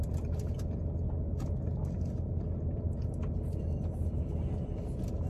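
Steady low hum inside a stationary car's cabin, with a few faint short clicks.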